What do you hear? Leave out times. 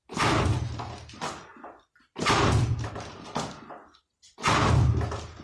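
Kizami zuki lead-hand punches landing on a spring-mounted wooden makiwara post.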